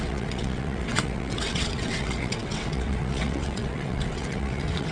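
Light rustling and crinkling of a diamond-painting canvas's clear plastic cover film as hands press and smooth it flat on a table, with scattered small ticks, a sharper one about a second in, over a steady low hum.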